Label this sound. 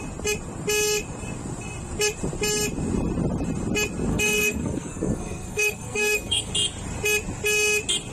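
vehicle horn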